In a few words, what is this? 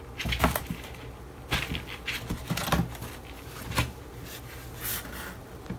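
kitten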